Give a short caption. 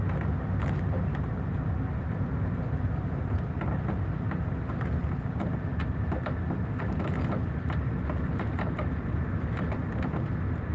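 Scania DC9 310 hp five-cylinder diesel engine of a Scania K114IB bus running steadily under way, heard from inside the passenger cabin, with occasional short knocks and rattles.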